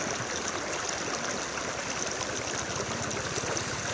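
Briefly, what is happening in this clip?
Steady rush and slosh of floodwater as people wade knee-deep through it.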